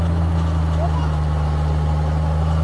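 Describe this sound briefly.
1964 Unimog's turbo-diesel engine working hard under load on a steep climb.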